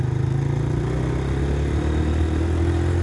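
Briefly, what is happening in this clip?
Small Honda motorcycle running on the road, with a loud low rumble of wind on the microphone that swells and eases throughout.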